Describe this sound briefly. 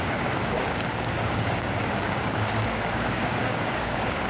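Steady rain falling on grass and leaves, an even hiss with scattered drop ticks and a low rumble underneath.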